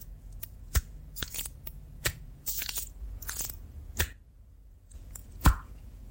Sound effects > Other
Slime moving: slow-moving, squishy, squash, wet, squelching. Slime moves with a slurping sound, slowly, multiple times. Gelatinous. Recorded with iPhone. The sound was processed to eliminate background static. Recorded using slime mixing with dough being smacked against plastic wrap.